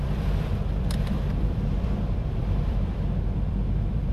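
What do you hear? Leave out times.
Hurricane-force wind and driving rain, a steady low rumble and hiss.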